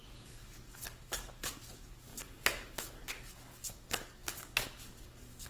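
A deck of large cards shuffled by hand: a quiet, irregular run of soft card flicks and slaps, several a second.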